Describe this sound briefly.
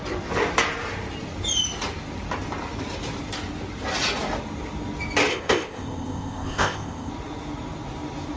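Bakery work sounds: a steady low machine rumble.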